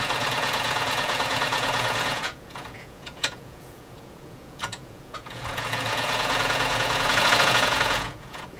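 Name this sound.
sewing machine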